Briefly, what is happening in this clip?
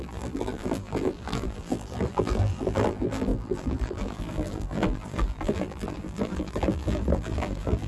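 Puppies' claws clicking on wooden deck boards as they jostle around their bowls, with licking at a bowl: a steady run of small irregular clicks and knocks over a low rumble.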